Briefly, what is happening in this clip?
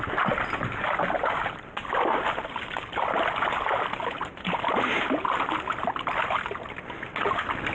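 Water splashing and sloshing in irregular bursts as a hooked largemouth bass thrashes at the surface beside a small boat.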